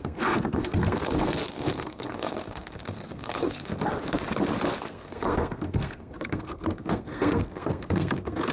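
Plastic shrink wrap crinkling and crackling as it is pulled off a cardboard mini-helmet box, in a dense run of rustles and sharp crackles.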